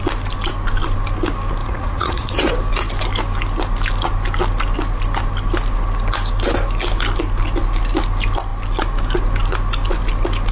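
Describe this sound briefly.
Close-miked biting and chewing of pickled mud snails, with many irregular crisp crunches and wet clicks, over a steady electrical hum.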